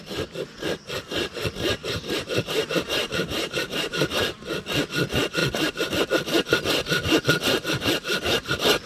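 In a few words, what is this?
hand saw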